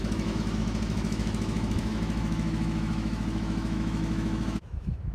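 An engine running steadily at an even idle, with a quick regular pulsing beat; it cuts off abruptly about four and a half seconds in, leaving faint wind noise.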